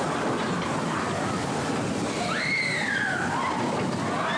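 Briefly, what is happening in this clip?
Vekoma mine-train roller coaster running at speed, recorded on board: a steady loud rush of wheels on track and wind on the microphone.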